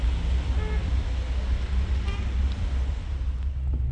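Motor vehicle running: a steady deep rumble with road noise, and two brief high tones about one and two seconds in.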